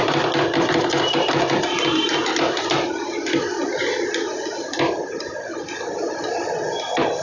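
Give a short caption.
Metal spatulas chopping and scraping ice cream on a stainless-steel cold plate for rolled ice cream.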